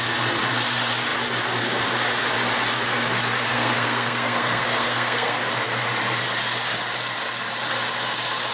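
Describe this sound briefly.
Marx 333 die-cast toy steam locomotive running steadily around tinplate track with its passenger cars, a continuous whir and rattle over a steady low hum.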